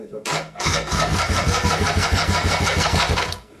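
Electric starter cranking a Suzuki underbone motorcycle's engine, a steady rapid pulsing of about eight beats a second for nearly three seconds that stops without the engine catching: the fuel tank is empty.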